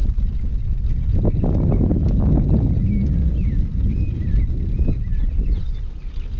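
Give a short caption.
Loud wind buffeting the microphone of a camera carried on a moving bicycle, a dense low rumble with the rush of riding along the road.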